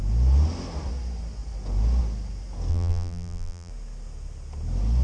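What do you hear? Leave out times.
UAZ Patriot SUV's engine revving in four rising surges as the stuck vehicle tries to drive out of deep muddy ruts, wheels spinning in the mud.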